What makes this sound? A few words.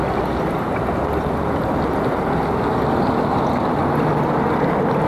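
engine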